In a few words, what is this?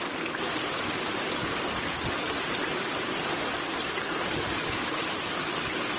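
running water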